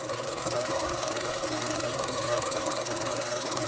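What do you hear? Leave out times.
30-watt fiber laser engraver running while it marks an AR-15 lower, a steady hum with an even hiss over it.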